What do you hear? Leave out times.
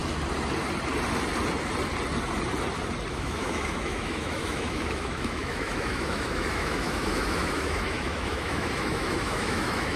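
Steady seaside ambience: an even wash of sea water and wind.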